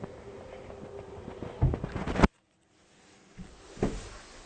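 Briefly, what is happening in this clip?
Scattered knocks and bumps over a faint steady hum.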